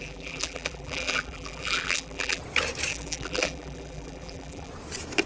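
Scattered sharp clicks and short scrapes of hard objects being handled, with the loudest click about three seconds in.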